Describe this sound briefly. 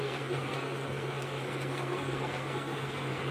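Tabby kitten giving one short, high-pitched meow late on, over a steady low hum and hiss.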